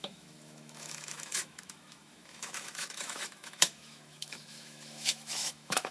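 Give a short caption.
A metal-link tire chain with plastic arms being handled and fitted onto a car tire by gloved hands: irregular sharp clicks and clacks of links and plastic parts.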